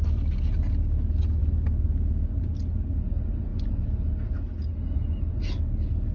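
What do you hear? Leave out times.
Vehicle engine idling, a steady low hum heard inside the cab, with a few faint clicks over it.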